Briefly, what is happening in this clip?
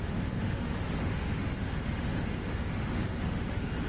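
Helicopter engine and rotor noise heard from inside the cabin: a loud, steady drone with a faint steady high whine.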